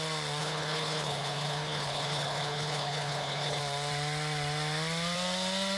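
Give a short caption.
Chainsaw running steadily as it carves into the wood of a large sculpture.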